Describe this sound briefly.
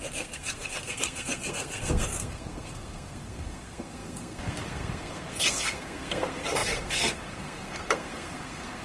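Hand pruning saw cutting through a bonsai's wet root mass and soil, in three spells of quick back-and-forth strokes, with rain falling throughout. This is the root ball being cut down during repotting.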